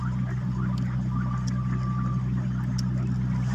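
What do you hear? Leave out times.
Steady low drone of an idling engine, with a few faint metallic clicks of a lug wrench on the front wheel nuts as they are tightened.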